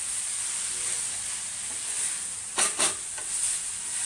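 Chopped fenugreek leaves and onions sizzling in a stainless steel pan as a wooden spoon stirs them through. About three seconds in come two quick, sharp knocks close together, followed by a few lighter ones.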